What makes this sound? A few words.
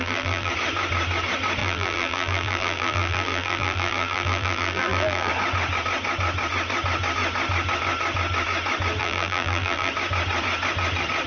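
engine starter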